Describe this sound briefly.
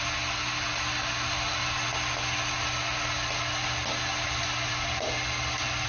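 Steady sizzling with scattered small ticks.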